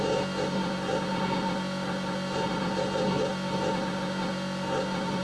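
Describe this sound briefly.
Steady electrical mains hum: a constant buzz with a ladder of many overtones that holds at the same level throughout.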